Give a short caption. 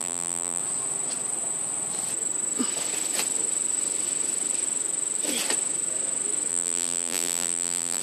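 Steady, high-pitched insect chorus drone holding one pitch, with a few brief rustles and clicks.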